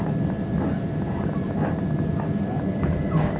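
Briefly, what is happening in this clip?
Interior running noise of a c2c Class 357 electric multiple unit at speed: a steady rumble of wheels on rail with a steady whine over it, and faint scattered clicks and squeaks.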